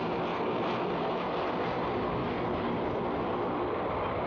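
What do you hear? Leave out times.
Formation of KAI T-50 jet trainers, each with a single General Electric F404 turbofan, passing overhead.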